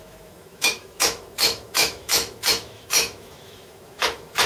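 Hammer blows on a flat steel motor-mount bracket clamped in a bench vise, bending its lower 20 mm over. About seven sharp metallic strikes come quickly, beginning about a second in, then a short pause and two more.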